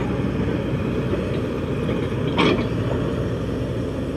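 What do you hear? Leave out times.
Kobelco SK200-8 Super X excavator at work.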